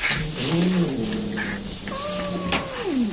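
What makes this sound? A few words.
pet animal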